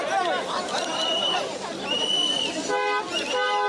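A car horn honks twice in short blasts near the end, over the chatter and shouts of a crowd pressed around the car. Two higher held tones sound earlier.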